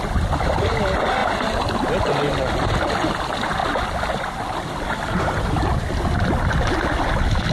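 Low, steady outdoor background rumble with faint distant voices; no distinct splashing stands out.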